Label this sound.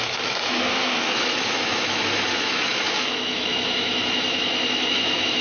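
car engine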